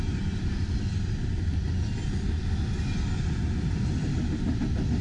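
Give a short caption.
Double-stack intermodal freight train rolling past: a steady rumble and clatter of steel wheels on rail as the container and trailer cars go by.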